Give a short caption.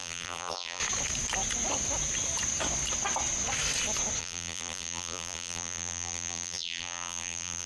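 Two people gnawing and chewing stewed yak ribs by hand, with many small wet clicks and smacks of mouth and bone.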